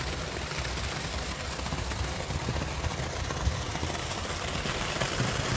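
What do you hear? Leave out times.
Wet concrete pouring out of a crane-hung concrete skip as its gate is opened.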